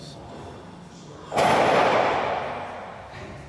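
A single sudden loud slam from a plate-loaded leg press machine carrying 160 kg, about a second in, its noise dying away over about a second and a half.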